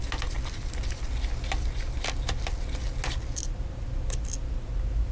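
Small screwdriver clicking against the screws and metal frame of a laptop as the screws holding the battery are worked loose: about a dozen sharp little clicks at uneven intervals over a low steady hum.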